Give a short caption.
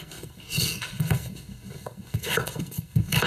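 A large kitchen knife chopping raw pumpkin into chunks on a wooden cutting board.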